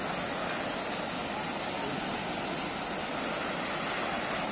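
Fast, turbulent whitewater rushing steadily down an artificial slalom canoe channel, a constant even rush of water from a strong current.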